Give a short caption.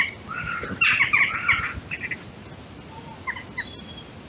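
Corvids calling: clusters of short, harsh caws repeated in quick runs, coming and going throughout.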